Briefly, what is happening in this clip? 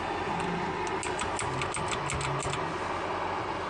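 Clicky blue mechanical switches of a KLIM Domination keyboard clicking as single keys are pressed.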